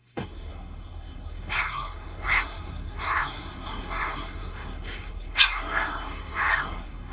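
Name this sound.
cat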